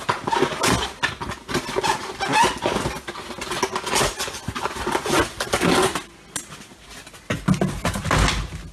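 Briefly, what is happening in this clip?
Hands handling packaging and a plastic RC buggy: irregular rustling and scraping broken by a string of sharp knocks and thunks, with short pauses between bursts.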